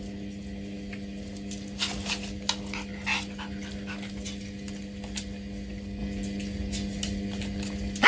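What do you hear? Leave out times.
A Cane Corso and a Shiba Inu puppy play-fighting on a tile floor: scattered scuffles and claw clicks.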